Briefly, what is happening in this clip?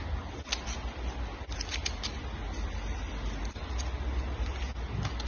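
Hand tools clicking and scraping on metal bicycle frame parts during pivot bearing removal and fitting: scattered light sharp clicks coming in small clusters.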